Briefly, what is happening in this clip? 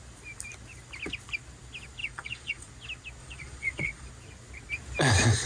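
Young chickens peeping softly in a run of short, high, falling peeps.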